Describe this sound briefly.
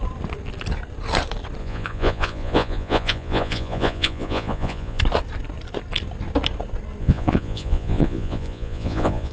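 Close-up eating sounds: wet chewing and biting into chicken biryani and a fried chicken leg piece, eaten by hand. Irregular small clicks and smacks throughout.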